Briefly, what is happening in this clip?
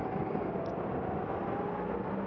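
A go-kart driven hard on a lap, heard from the driver's seat: a continuous rough motor note whose pitch rises and falls with throttle through the corners, with a few faint clicks.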